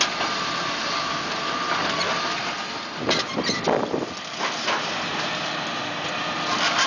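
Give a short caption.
Hitachi long-reach demolition excavator working: the engine runs steadily under a wavering hydraulic whine.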